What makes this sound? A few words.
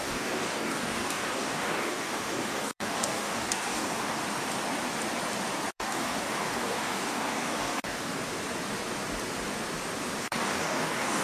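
river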